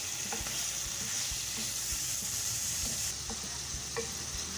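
Minced meat (keema) and onions sizzling in hot oil in a non-stick pan, stirred with a wooden spatula that taps and scrapes against the pan a few times.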